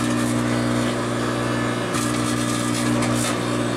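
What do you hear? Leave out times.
Microwave oven running with a steady hum, with crackling and buzzing from plasma flaring off a halved grape inside.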